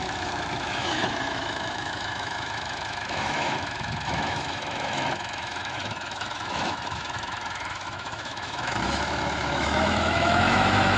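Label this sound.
tractor engine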